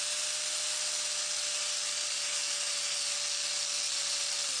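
Angle grinder with a wire wheel running at full speed, a steady whine over a loud scrubbing hiss as the wire brush cleans slag and scale off a fresh stick-weld bead. Near the end the grinder is switched off and its whine begins to fall as it winds down.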